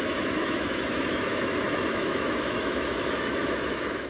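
Gas canister backpacking stove (MSR PocketRocket) burning steadily under a stainless pot of water at a rolling boil. The flame's roar stops abruptly near the end.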